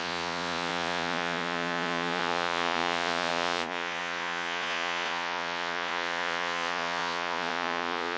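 Road traffic: cars passing, a dense steady rush with a louder swell about two and a half seconds in. The sound changes abruptly about three and a half seconds in.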